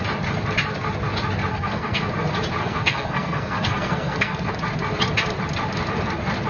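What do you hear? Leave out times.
Lanz Locomobil portable steam engine running steadily while driving an electric generator by a flat belt from its flywheel.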